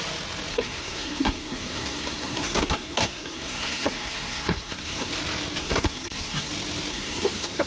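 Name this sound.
frying food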